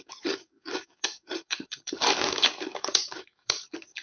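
Foil crisp packet crinkling and rustling as it is handled, a run of short crackles that thickens about two seconds in.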